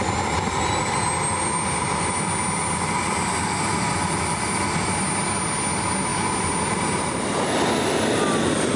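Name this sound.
jet turbine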